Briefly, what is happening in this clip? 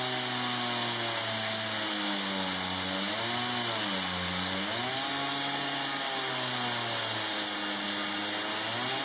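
Dolmer pneumatic chainsaw, driven by compressed air at 5 bar, cutting timber: a loud hiss of exhausting air over a motor note whose pitch rises and falls again and again as the saw works.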